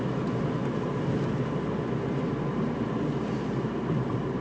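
A car's engine and tyres running steadily on the road, heard from inside the moving car's cabin.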